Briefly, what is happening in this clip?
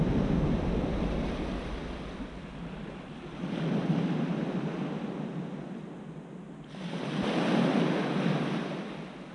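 Small waves breaking and washing over a pebble shore.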